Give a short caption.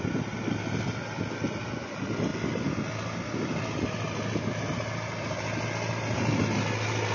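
MTZ-80 tractor's four-cylinder diesel engine running steadily under load as it pulls a plough through the soil.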